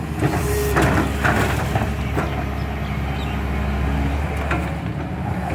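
LiuGong hydraulic excavator's diesel engine running steadily under load while the bucket digs into earth, with scattered short knocks and scrapes from the bucket and soil.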